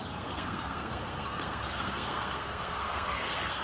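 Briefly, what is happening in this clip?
Many small birds singing and calling at once in a dawn chorus, dense overlapping chirps throughout.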